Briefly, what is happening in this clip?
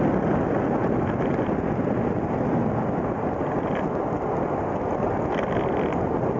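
Steady rush of wind and tyre noise from a moving car, picked up by a camera mounted on the outside of the body. The level swells and eases gently as the car goes on.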